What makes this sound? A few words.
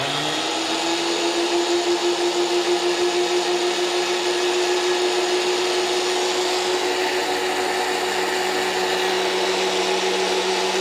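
thickness planer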